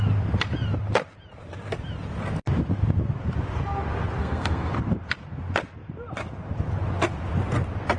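Skateboard rolling over paving slabs, its wheels clacking at the joints about every half second to second, over a steady low rumble. The sound breaks off for an instant about two and a half seconds in.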